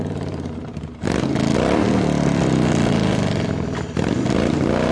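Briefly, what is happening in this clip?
Harley-Davidson V-twin motorcycle engines running and revving, with the pitch rising and falling.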